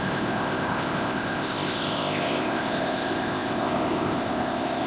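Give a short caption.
Electric motor and hydraulic pump of a CNC press brake's hydraulic unit running steadily.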